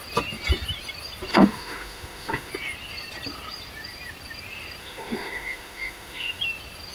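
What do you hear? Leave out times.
Crickets chirping steadily.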